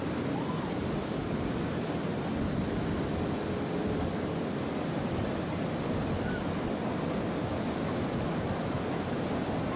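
Steady rushing noise of ocean surf and wind, even and unbroken.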